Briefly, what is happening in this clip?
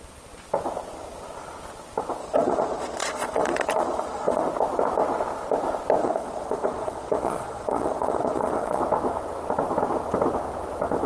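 Distant fireworks.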